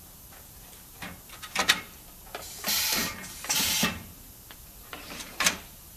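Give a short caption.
Parts of a Grass ZBox metal drawer being fitted together by hand on an assembly jig: sharp clicks, knocks and sliding or scraping of the metal drawer sides and panels, in irregular bursts with pauses between.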